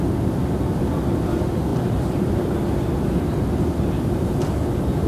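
Prague metro train running through a tunnel, heard from inside the car as a steady, even low rumble.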